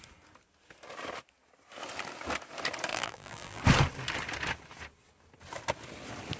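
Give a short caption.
Sheets of thin kite paper rustling and crinkling as stacks are lifted and shuffled by hand.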